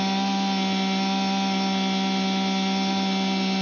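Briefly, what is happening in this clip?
Two-stroke chainsaw engine with a shortened muffler pipe, cut off just past its hot spot, being run on a dyno.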